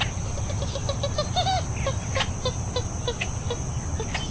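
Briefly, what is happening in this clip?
Marsh ambience.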